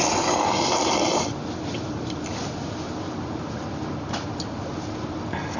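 A person slurping ramen noodles: one loud slurp lasting about a second, over a steady low hum.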